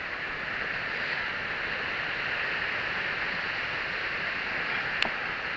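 Steady hiss of background noise, with one faint click about four and a half seconds in as the green seal snaps into its groove in the hydraulic ram's gland.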